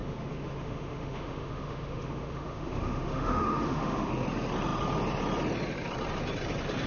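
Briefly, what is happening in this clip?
JCB 3DX backhoe loader's diesel engine running as the machine drives by with a loaded front bucket.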